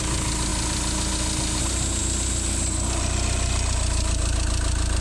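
Audi A4 B8's 2.0 TDI four-cylinder diesel engine idling steadily just after a cold start, heard close up from the open engine bay. The buyer judges it to be in order.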